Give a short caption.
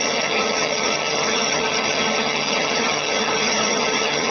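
Metal lathe taking a steady internal cut in a large bronze ring.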